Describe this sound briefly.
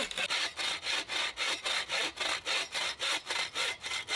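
Hand bow saw cutting through a wooden log in quick, even back-and-forth strokes.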